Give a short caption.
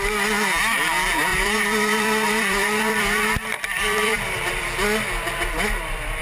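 Suzuki 85cc two-stroke motocross bike engine at race pace, heard from on board, its pitch climbing over and over as the throttle is opened and falling away for corners and gear changes.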